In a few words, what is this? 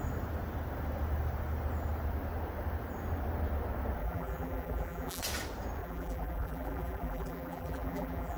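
slingshot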